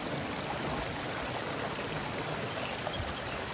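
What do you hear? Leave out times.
Steady rush of flowing stream water, with scattered brief, high-pitched chirps from a sunbird.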